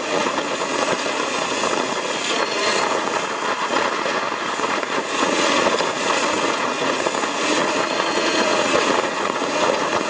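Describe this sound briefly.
Off-road vehicle driving over a rough stony track, heard from inside the cabin.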